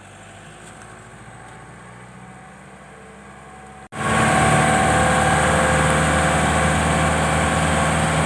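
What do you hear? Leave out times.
Engine of a moving vehicle running at a steady drone, heard close from on board.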